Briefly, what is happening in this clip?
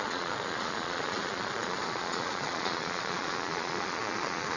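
Steady rush of a shallow, rocky river.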